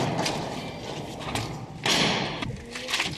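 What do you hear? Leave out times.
Plastic bags rustling and brushing as they are carried through a doorway.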